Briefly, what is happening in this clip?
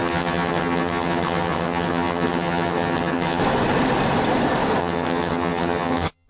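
International 856 tractor running at high throttle and driving a New Holland 36 flail chopper as it cuts and blows green grass: a loud, steady mechanical noise.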